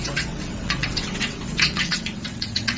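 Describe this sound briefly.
Rempeyek kacang (peanut rice-flour crackers) frying in a wok of hot oil: a steady sizzle full of sharp crackles and pops, with the odd tap and scrape of the metal strainer and spatula against the wok.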